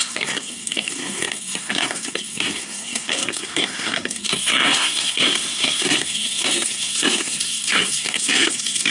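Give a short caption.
Water spraying and splashing from a leaking outdoor frost-free faucet as its loose fitting is tightened with pliers, with irregular clicks and scrapes of the metal tool. The leak comes from the fitting being loose.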